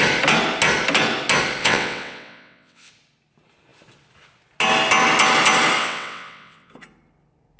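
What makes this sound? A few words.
hammer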